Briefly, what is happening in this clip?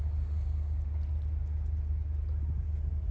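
Steady low drone of the ferry MV Isle of Arran's engines and ship's machinery, heard from the open deck.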